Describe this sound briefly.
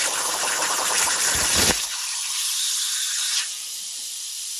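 CNC plasma torch cutting quarter-inch abrasion-resistant steel plate over a water table: a loud, steady hiss of the arc.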